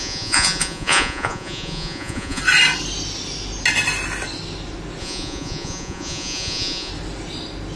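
A metal spoon clinking against dishes: a quick cluster of sharp clinks about half a second in, a short scraping rattle a couple of seconds later, and one more clink soon after, over faint steady room hum.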